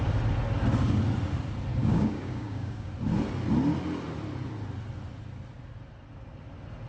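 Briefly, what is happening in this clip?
Harley-Davidson Sport Glide's 107 cubic inch Milwaukee-Eight V-twin idling in neutral through its 2-into-1 exhaust.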